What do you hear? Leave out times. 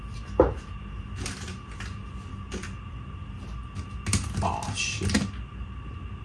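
Plastic 3x3 speedcubes clicking and knocking as they are handled, turned and set down on a desk. The clicks come irregularly.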